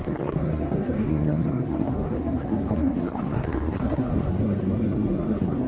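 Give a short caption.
Small speedboat's engine running at a steady cruising speed, heard from on board with the rush of water and air.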